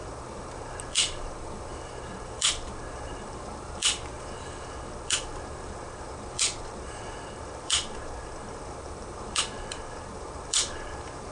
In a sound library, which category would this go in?
Sound effects > Objects / House appliances